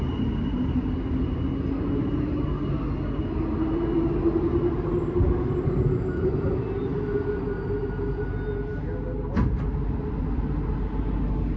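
Interior sound of an Alstom NS-93 metro train running between stations: a steady rumble with a motor whine that rises in pitch over the first eight seconds or so as the train picks up speed. A single sharp click about two-thirds of the way through.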